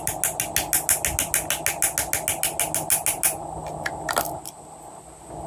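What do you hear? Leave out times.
Small plastic toy dispenser ratcheting as its top is twisted to shake out glitter.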